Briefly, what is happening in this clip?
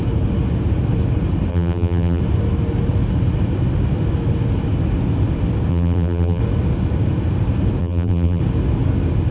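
Steady cabin roar inside a Boeing 737 MAX 8 on approach: its CFM LEAP-1B engines and the airflow past the fuselage make a deep, even rumble, with a faint steady mid-pitched hum running through it.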